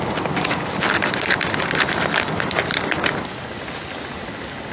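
Crinkly plastic food packaging being handled, giving irregular sharp crackles that stop about three seconds in.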